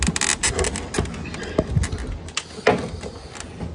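Scattered clicks and scraping of a pry bar working the plastic trim clips and tabs behind a pickup's grille, with one sharp click about three seconds in as a tab lets go.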